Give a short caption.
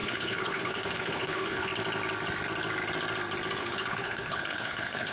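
49cc two-stroke pocket-bike engine on a motorized bicycle, running steadily at idle, its pitch drifting slightly up and down.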